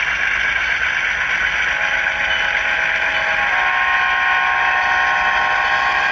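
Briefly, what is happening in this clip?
HO scale model of an Alco RS3 diesel running on its sound decoder, with a steady hiss of engine sound and track noise.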